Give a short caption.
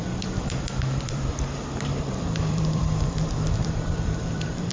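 Burning firewood logs crackling, with sharp pops at irregular intervals. Under them a steady low drone runs throughout, shifting in pitch a few times.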